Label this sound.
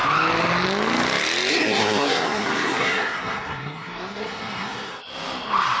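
car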